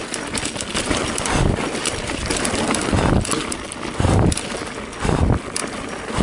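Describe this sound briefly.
Mountain bike ridden fast down a rough dirt singletrack: a steady rattle of the bike over the ground.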